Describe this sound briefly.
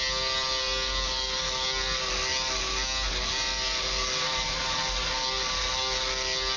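Electric hair clipper running with a steady, unchanging buzz as it shaves a head down to smooth skin.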